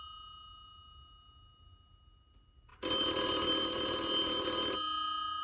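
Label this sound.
telephone bell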